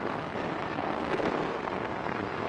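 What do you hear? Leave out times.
Wind rushing over the onboard microphone of an EasyStar foam FPV plane gliding in a steep dive with its motor off.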